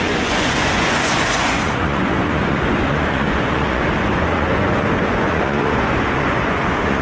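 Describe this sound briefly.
Street and traffic noise around a tram on wet tracks.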